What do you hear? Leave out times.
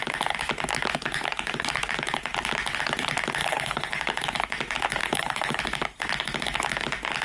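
Continuous typing on a KBD67 Lite R2 mechanical keyboard with lubed Holy Boba tactile switches on a polycarbonate plate, PBT keycaps and foam dampening.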